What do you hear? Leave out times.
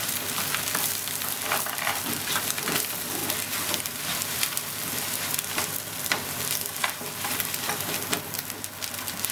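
Fried rice sizzling in a frying pan as it is stir-fried, with a flat spatula repeatedly scraping and clicking against the pan.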